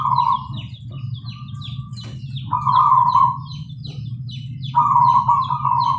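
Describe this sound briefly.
Zebra doves (perkutut) cooing in repeated short phrases of rolling notes, a few ending in a long held note, with continuous rapid higher-pitched chirping of small birds throughout and a steady low hum underneath.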